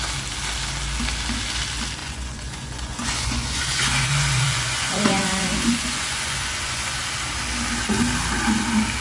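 Chicken breast searing in olive oil in a stainless steel frying pan: a steady sizzle. It thins briefly about one and a half seconds in, while the breast is turned over with a spatula, and comes back louder once the raw side is down in the hot oil.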